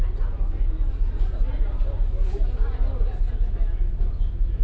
puttgarden, on ferry
on the ferry from puttgarden to roedby denmark - travellers invading the ship, anouncements in the distance, the hum of the motors
soundmap d - social ambiences and topographic field recordings
Fehmarn, Germany, August 2010